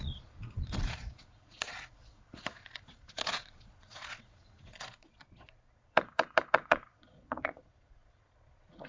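Wooden pestle pounding and crushing sliced green chili peppers in a wooden bowl, one stroke roughly every second. About six seconds in comes a quick run of about eight sharp knocks.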